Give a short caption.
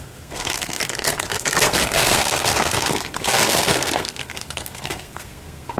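Thin clear plastic bags crinkling and rustling as they are handled and pulled open by hand, in spells with two short lulls.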